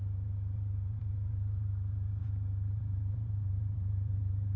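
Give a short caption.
Mercedes-AMG A45's 2.0-litre turbocharged four-cylinder engine idling steadily, an even low hum.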